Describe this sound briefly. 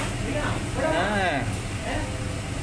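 Indistinct voices in the background over a steady low hum.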